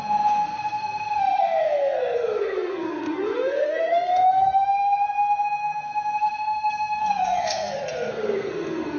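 Japanese fire engine's siren wailing in long slow cycles: the tone rises, holds steady for a couple of seconds, then slides down, twice over, and is climbing again near the end.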